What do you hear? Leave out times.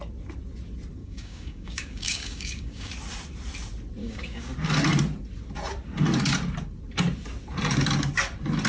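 Light handling noises: scattered clicks and rustles as hands work small items and a laptop keyboard.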